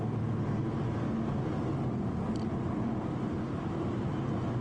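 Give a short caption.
Porsche Cayman GT4's flat-six engine running at low, easy revs with steady tyre and road noise, the car cruising slowly downhill. The engine pitch shifts a little now and then.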